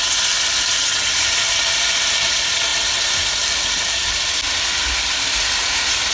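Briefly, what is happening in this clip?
Raw chicken thigh pieces sizzling in a hot stainless steel sauté pan.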